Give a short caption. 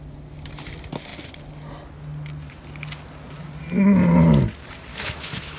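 A kitten scrambling over a small tree trunk and through dry fallen leaves, the leaves rustling and crackling in bursts.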